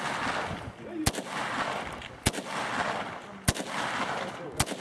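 Carbine fired in single shots, five sharp reports evenly spaced about one and a quarter seconds apart.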